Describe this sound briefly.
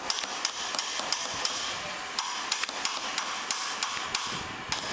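Small hammer striking a hand-held metal punch in a metalwork workshop.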